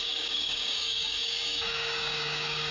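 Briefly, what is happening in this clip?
Corded angle grinder cutting the hub out of a rusty steel chain sprocket: a steady motor whine under the hiss of the disc on metal.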